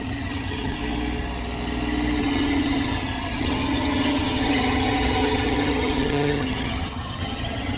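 Claas Xerion 4500 tractor's Caterpillar C13 diesel engine running as the tractor moves off with a loaded compost spreader, its note rising a little and growing louder about one and a half seconds in.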